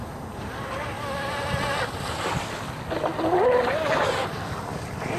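Radio-controlled model boat's motor whining as it speeds across the water, the pitch rising and falling, loudest about three and a half seconds in, over wind and lapping water.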